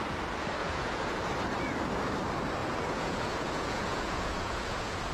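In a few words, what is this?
ocean waves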